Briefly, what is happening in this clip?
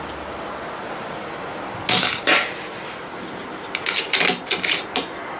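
A moderated FX Crown PCP air rifle shot, a sharp crack.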